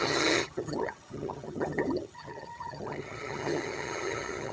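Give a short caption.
Air blown through a drinking straw into a glass of milk, bubbling and gurgling in quick, continuous pops.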